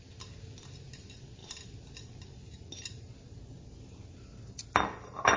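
Light clicks and taps of a bowl and utensil as chopped cilantro is scraped into a pan of liquid, then a louder clatter of dishes about four and a half seconds in, over a low steady hum.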